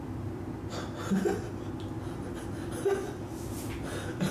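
A man laughing in short bursts, about four of them spaced a second or more apart, over a steady low hum.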